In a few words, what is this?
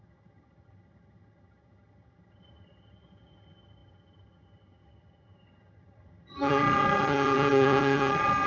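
train horn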